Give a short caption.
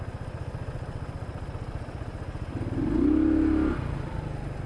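Yamaha YBR125G single-cylinder engine running steadily, heard from the rider's seat.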